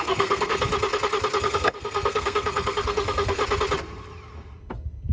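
Audi 2.7-litre twin-turbo V6 cranking on the starter without firing, a fast even beat of compression strokes for about four seconds with a brief hitch about two seconds in, then stopping. It is being turned over for a compression test on one cylinder, which reads just over 160 psi, within spec.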